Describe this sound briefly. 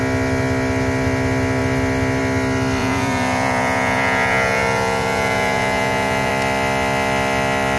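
MaxiTrac 300 LPM 12-volt air compressor running steadily as it pumps up a 4-gallon air tank, with a vehicle engine idling underneath.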